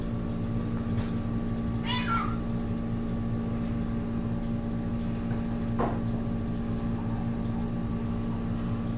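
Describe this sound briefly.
Steady hum of reef aquarium pumps and equipment.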